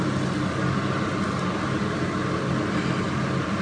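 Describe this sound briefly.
Steady hum of kitchen machinery, with scattered sharp clicks and taps, in clusters, of a knife working over a large salmon.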